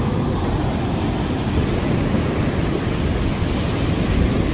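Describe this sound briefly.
Caribbean sea surf washing onto a sandy beach: a steady rushing noise that slowly swells and ebbs.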